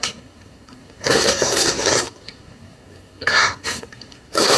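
A young child eating porridge from a spoon, making three short bursts of eating noise, the longest about a second, with a light click at the start.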